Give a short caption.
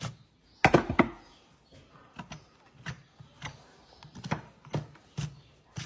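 Farrier's hand tools working a shod horse hoof.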